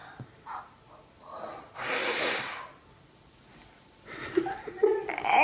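A toddler blowing through a soap-bubble wand: one long breathy puff about one and a half seconds in. Near the end the child breaks into loud laughter.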